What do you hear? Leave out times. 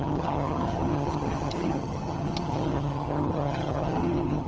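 Motocross bike engine heard on board at racing speed, revving hard and dropping back again and again through gear changes and corners. Short knocks from the track are mixed in.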